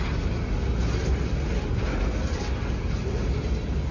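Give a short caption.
Covered hopper cars of a freight train rolling past close by, the wheels rumbling along the rails.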